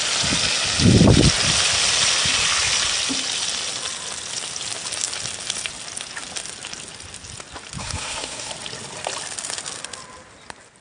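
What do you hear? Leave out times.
Metal ladle stirring and scraping vegetables frying in a metal pot.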